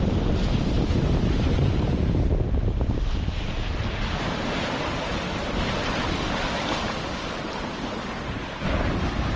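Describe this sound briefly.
Wind buffeting the microphone over the rush and splash of water along the hull of an Island Packet 485 sailboat under sail.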